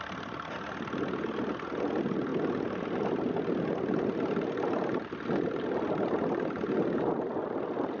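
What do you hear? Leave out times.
Vintage farm tractor engines running steadily under ploughing load.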